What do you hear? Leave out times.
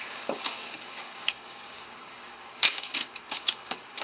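Cardboard product box and paper booklet being handled and opened: scattered light rustles with sharp taps and clicks.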